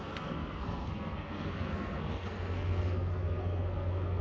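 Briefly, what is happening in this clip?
Tractor engine running steadily at a constant speed while pulling a grass seeder.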